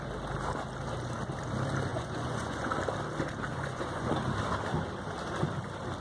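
Suzuki Vitara's tyres rolling and splashing through a shallow, stony stream, water churning and dripping off the wheel, with the engine running low underneath in low-range gearing.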